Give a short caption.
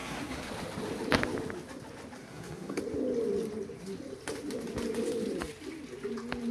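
Reversewing Pouter pigeons cooing: low, rolling coos repeated almost without a break. A few sharp knocks come through.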